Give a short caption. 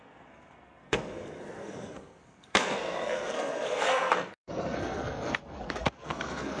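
Skateboard wheels rolling over asphalt and paving slabs, broken by many sharp clacks of the board popping and landing during flatground tricks. The sound changes abruptly a few times.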